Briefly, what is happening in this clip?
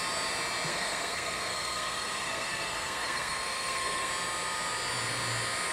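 Electric heat gun running steadily, its fan blowing hot air to warm freshly poured epoxy in a guitar's purfling channel and bring up the bubbles.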